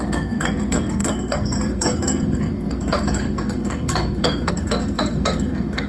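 A metal spoon clinking against the inside of a drinking glass as powder is stirred into water, light ringing taps about three a second.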